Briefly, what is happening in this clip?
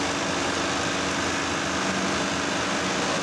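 Steady machine hum and whir of a sewing workshop, with industrial sewing machines running.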